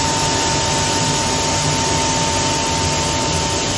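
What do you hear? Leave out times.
Studer S40 universal cylindrical grinder running, its wheelhead and drives giving a steady mechanical noise.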